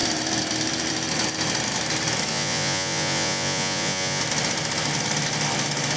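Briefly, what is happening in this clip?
Homelite Pro 4620C 46cc chainsaw's two-stroke engine idling during carburetor adjustment.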